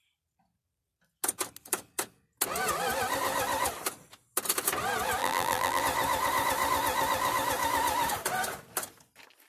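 A few sharp clicks, then a starter motor cranking an old V8 engine in two bursts, a short one and then a longer one of about four seconds. The cranking speed wavers evenly with the compression strokes, and the engine does not catch before the starter stops.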